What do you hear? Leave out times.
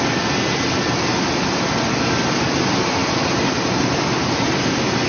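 Industrial wood chipper running together with a wheel loader's engine while branches are fed in by grapple: a loud, steady machinery noise that does not let up.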